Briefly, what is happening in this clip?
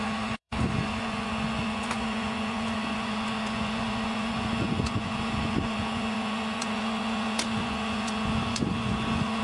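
Electric heat gun's fan motor running steadily with a constant hum, over a few faint clicks of the broken antenna mast and cable being handled.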